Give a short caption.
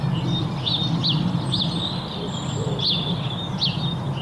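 Birds chirping.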